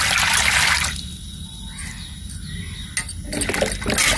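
Water splashing and dripping as peeled taro roots are rinsed by hand in a metal basin. It is loudest in the first second, quieter after, with a few sharp clicks and small splashes from about three seconds in.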